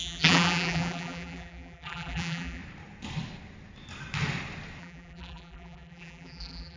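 Volleyballs being struck and bouncing on the hard court floor: an irregular series of thuds that echo in the large hall, the loudest about half a second in.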